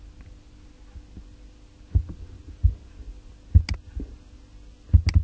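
Computer mouse clicks, a few sharp clicks in the second half, with soft low thumps of the mouse and desk being handled, over a steady low hum.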